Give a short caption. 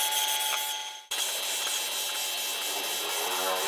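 Compressed-air gravity-feed spray gun hissing as it sprays clear varnish, over a steady mix of tones.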